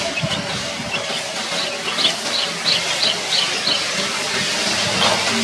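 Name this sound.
outdoor ambience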